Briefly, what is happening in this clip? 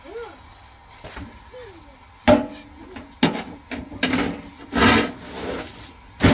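Long thin wooden rolling pin working bread dough on a round wooden board: a steady rubbing as it rolls, broken by irregular sharp wooden knocks and taps as the pin is lifted and set down.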